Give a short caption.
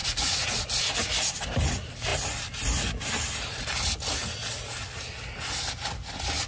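A rag wiping and rubbing over the rubber of a foam-covered Craftsman lawn mower front tire: an irregular, scratchy scrubbing.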